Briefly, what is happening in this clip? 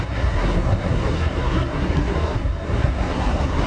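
KTM 890 Adventure's 889 cc parallel-twin engine running steadily.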